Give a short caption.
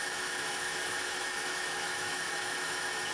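KitchenAid Professional stand mixer running at a steady speed, its wire whip beating egg whites in the steel bowl for meringue.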